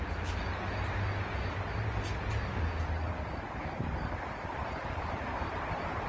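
Freight train rumbling along the tracks with a steady low rumble that eases off about two and a half seconds in, leaving a steady noise.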